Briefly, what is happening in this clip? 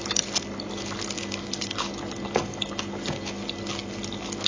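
Close mouth sounds of eating whole raw marinated shrimp: irregular crunching of shells and wet chewing, with sharp crackles now and then.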